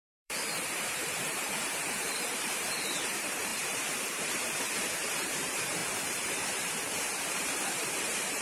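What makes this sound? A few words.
rain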